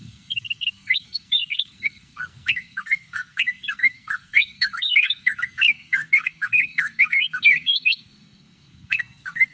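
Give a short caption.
Bulbuls chattering in a bird-lure recording that mixes yellow-vented bulbul (trucukan) and ruby-throated bulbul (kutilang emas) calls.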